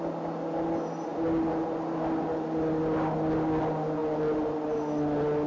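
Propeller aircraft flying over, a loud steady drone with its pitch drifting slightly, growing louder about one and a half seconds in. A bird chirps briefly near the end.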